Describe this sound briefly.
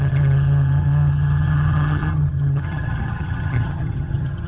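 MG KY Special's engine running under way, heard from a camera mounted on the open car.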